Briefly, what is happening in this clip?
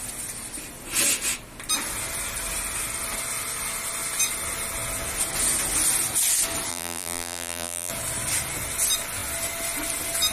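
ILIFE X785 robot vacuum in mopping mode starting off.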